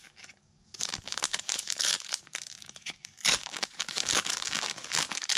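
Foil wrapper of a Bowman University football card pack crinkling and tearing as it is ripped open by hand. It starts as a dense crackle about a second in and stops just before the end.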